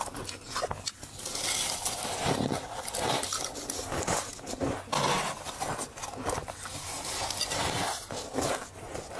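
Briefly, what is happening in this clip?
Thick freezer frost being scraped loose and crunched, in many short, crisp scrapes and crunches.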